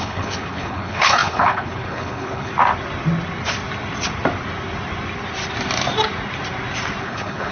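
A few scattered knocks and clunks from an aircraft wing being handled and shifted on padded sawhorses, the loudest a little over a second in and another near three seconds, over a steady low background hum.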